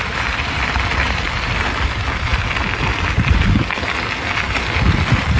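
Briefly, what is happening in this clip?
Riding noise from a bicycle on the move: a steady rush of tyres on the road and wind buffeting the phone's microphone, with a few light rattles.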